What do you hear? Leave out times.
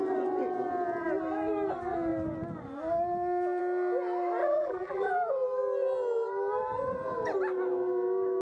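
Several wolves howling together in a chorus: long overlapping howls at different pitches that rise and fall.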